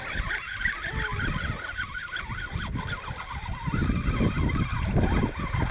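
Spinning reel being cranked to bring in a hooked fish on a bent rod, with wind buffeting the microphone in irregular gusts that are loudest in the second half.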